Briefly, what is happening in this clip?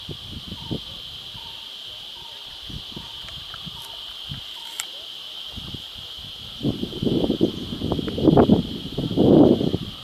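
Wind buffeting the camera microphone in gusts.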